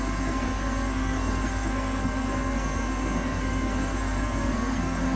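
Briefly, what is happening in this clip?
Steady electrical mains hum with a background hiss.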